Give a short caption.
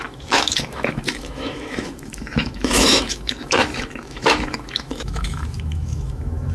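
Close-miked eating of enoki mushrooms in a wet, saucy dressing: irregular slurps and chewing, with occasional clicks of chopsticks against a glass bowl.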